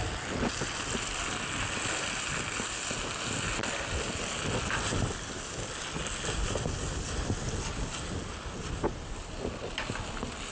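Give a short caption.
Macaroni and tomato sauce sizzling in a frying pan on a portable gas stove, while a wooden spatula stirs them.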